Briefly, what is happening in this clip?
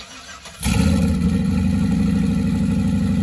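Turbocharged LS V8 in a Chevy S-10 cold-started.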